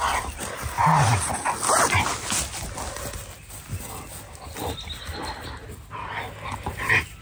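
A dog making a few short vocal sounds, the loudest about half a second in, with scattered clicks and knocks around it.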